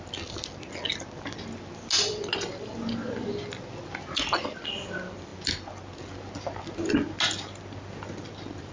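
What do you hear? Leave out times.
Two people eating rice and fish curry by hand: chewing and wet mouth noises, with scattered sharp clicks at irregular moments.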